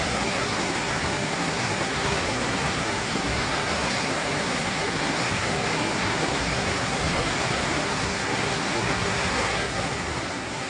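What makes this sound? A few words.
river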